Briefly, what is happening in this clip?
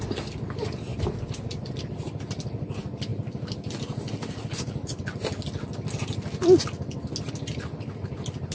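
Boiled shrimp being peeled and eaten by hand: many small, irregular crackles and clicks of shells and chewing over a steady low hum.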